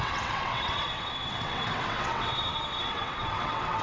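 Steady din of a busy indoor volleyball tournament hall, with two high-pitched squeals, each held for just under a second, one about a second in and one in the middle.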